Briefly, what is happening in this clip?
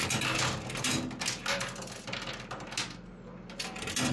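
Coins clinking and clattering in a cascade coin pusher arcade machine as they drop onto the playfield and are shoved along. The clicks come in bunches, over a faint steady machine hum.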